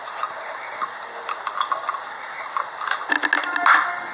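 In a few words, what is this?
metal clicks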